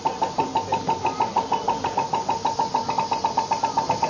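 Steady rhythmic knocking from a standing USATC S160 steam locomotive in steam, heard inside its cab: about six even beats a second, each with a ringing tone.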